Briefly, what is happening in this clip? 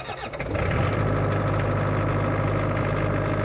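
Bobcat 341 mini excavator's diesel engine being started.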